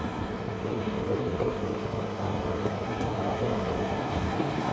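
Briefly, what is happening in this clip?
London Underground Central Line tube train accelerating away from a station, heard from inside the carriage.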